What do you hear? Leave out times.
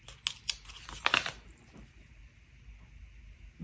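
Sticker sheets being handled and a sticker peeled from its backing: soft paper rustling with scattered sharp clicks and taps.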